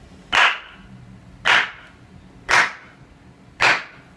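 Four slow, loud hand claps, about a second apart.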